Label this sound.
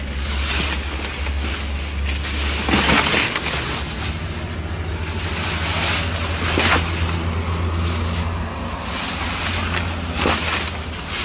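plastic bags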